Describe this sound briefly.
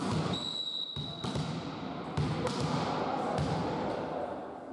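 A volleyball is struck and bounced in a series of sharp thuds that echo around the sports hall.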